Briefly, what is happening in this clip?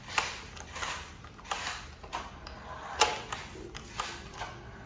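Toy RC car's small electric motor and plastic gears whirring in short, irregular bursts as it drives and turns on a tile floor, with scattered sharp clicks.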